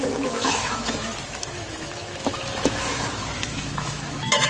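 Chicken karahi sizzling in an aluminium pot while a metal slotted spoon stirs it, with scattered clicks of metal on the pot. A few loud metal clanks come near the end.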